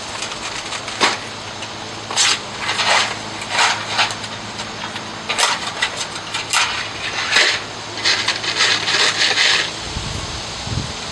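A small cardboard box of plastic screw packages and a small tool being handled and set down on cardboard siding cartons: a string of sharp knocks, rustles and plastic rattles, with a few dull thuds near the end.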